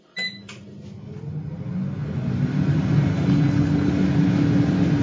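COSORI TwinFry air fryer starting up: a short beep from its start button about half a second in, then its fan starting and running with a low steady hum that grows louder over about two seconds, with a steady low tone joining about three seconds in.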